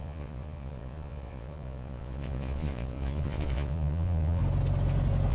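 Truck engine running, heard from inside the cab while driving; its sound dips about half a second in and builds back up over the next few seconds, with a few faint rattles in between.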